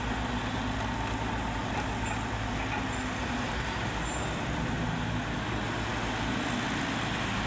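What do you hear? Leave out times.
Bobcat 331 mini excavator's diesel engine running steadily, its pitch shifting as it digs, over passing road traffic.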